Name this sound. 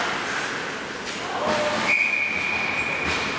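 whistle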